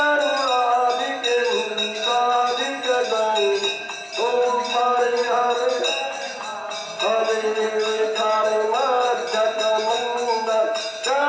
Soundscapes > Urban
Sound recorded in India where I explores the loudness produced by human activity, machines and environments in relation with society, religion and traditional culture.